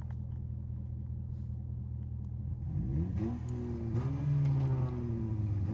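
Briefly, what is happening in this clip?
Dodge Charger SRT's V8 heard from inside the cabin: a steady low drone.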